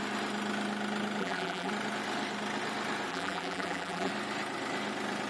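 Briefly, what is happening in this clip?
John Deere tractor's diesel engine idling steadily.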